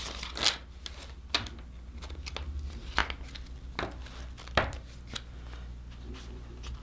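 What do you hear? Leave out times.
Paper banknotes rustling and crinkling as a folded stack of fourteen dollar bills is handled and slid into a leather money clip wallet.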